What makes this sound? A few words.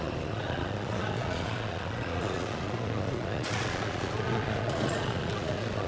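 badminton racket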